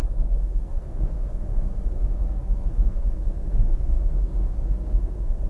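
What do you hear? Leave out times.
Steady low road rumble from a car cruising at about 70 km/h, heard from inside the cabin, with a faint low engine hum that comes and goes.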